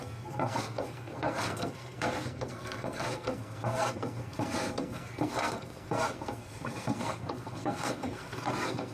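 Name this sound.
spoon in pot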